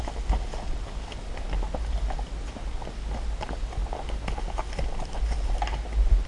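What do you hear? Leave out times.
Horses walking on a rocky woodland trail: shod hooves clip-clopping and knocking on stones in an uneven rhythm, over a steady low rumble.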